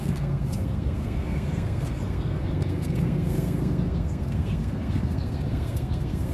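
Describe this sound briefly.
Steady low rumble of street traffic, with occasional short, faint bird chirps.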